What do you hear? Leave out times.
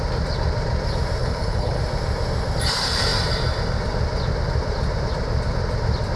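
Class 31 diesel-electric locomotive with its English Electric V12 engine running, drawing coaches slowly into a station; the low engine and rail rumble grows steadily louder as it approaches.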